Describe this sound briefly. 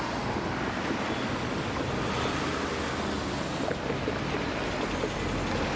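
Road traffic: cars driving one after another across a railway level crossing, engines and tyres passing close by, with a few short sharp knocks.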